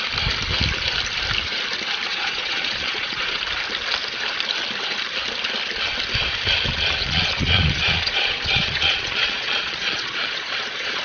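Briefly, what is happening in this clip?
Water trickling steadily.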